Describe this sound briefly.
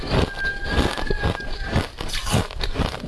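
Thin sheet ice being bitten and chewed close up.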